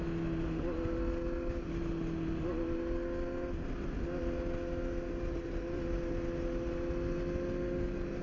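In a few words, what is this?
motorcycle engine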